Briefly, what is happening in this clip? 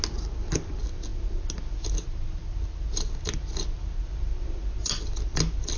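Lock pick and tension wrench working the pin stack of an American 747 padlock: faint, irregular metallic clicks and scrapes.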